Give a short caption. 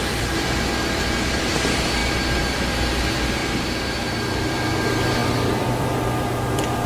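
Fadal VMC4020HT CNC vertical machining center standing powered up, a steady hum carrying several steady tones.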